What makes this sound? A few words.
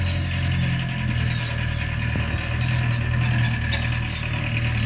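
cat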